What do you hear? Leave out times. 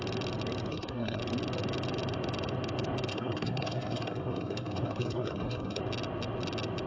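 Steady road and engine noise heard inside a car cruising at motorway speed, a low drone with tyre rumble that holds even throughout.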